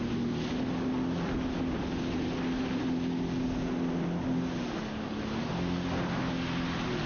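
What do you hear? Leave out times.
Jet ski engine running steadily at speed, its pitch dipping and rising slightly a few times, over the rush of water spray off the hull and wind on the microphone.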